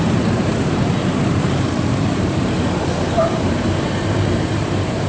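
Steady running of heavy diesel trucks, one of them a Hino dump truck moving slowly past. A short, sharp high blip sounds once about three and a half seconds in.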